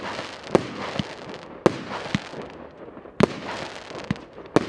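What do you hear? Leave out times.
A Piroff 'Ivanhoe' 200-shot, 1-inch fireworks battery firing in steady succession.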